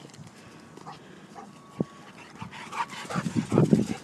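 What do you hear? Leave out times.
A dog digging and splashing in a muddy puddle.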